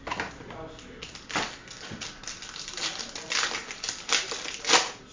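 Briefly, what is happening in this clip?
Plastic wrap being cut and peeled off a sealed Topps Five Star baseball card box.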